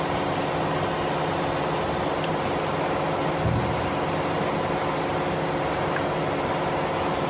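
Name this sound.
laser marking machine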